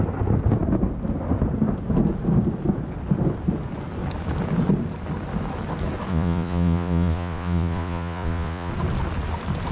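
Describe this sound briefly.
Steady heavy rain falling on roofs and ground.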